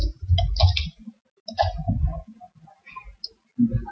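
Irregular clicks and taps from a computer mouse and keyboard.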